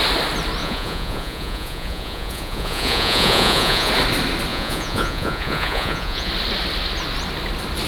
芙蓉澳, Nangan Township - Small pier
Sound of the waves, Small village, Small pier
連江縣, 福建省 (Fujian), Mainland - Taiwan Border, 14 October 2014, 11:35